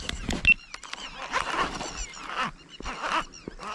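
Birds chirping with short, repeated falling calls, after a few sharp knocks and clicks in the first second.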